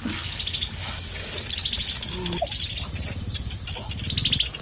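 Sliced bamboo shoots sizzling in hot oil in a wok. A bird's high, falling trill repeats four times over it, loudest near the end.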